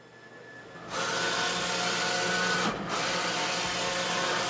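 Roland wide-format printer running: a steady mechanical whirr with steady tones in it, starting about a second in. It breaks off briefly about three seconds in, then carries on.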